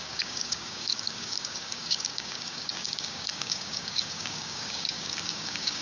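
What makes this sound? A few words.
cat chewing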